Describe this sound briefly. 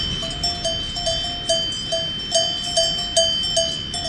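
Livestock bells clanking, many short ringing strikes overlapping with a steady high tone behind them.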